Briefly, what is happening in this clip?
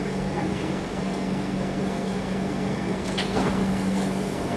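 A stationary SMRT C651 metro train humming steadily at the platform. Its doors slide open during the hum.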